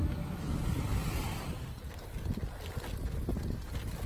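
Wind buffeting the microphone of a camera riding on a bicycle, over the low rumble and scattered rattles of tyres on a cobblestone road.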